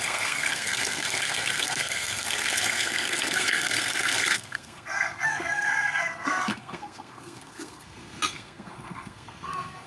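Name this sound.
pouring water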